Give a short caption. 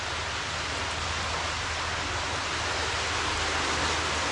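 Swollen creek water rushing steadily toward a concrete culvert, running high from heavy rain.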